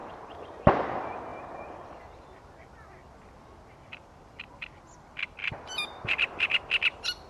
aleja Spacerowa, Siemianowice Śląskie - Great reed warbler
listening to a Great reed warbler at a patch of dense reed
(Sony PCM D50)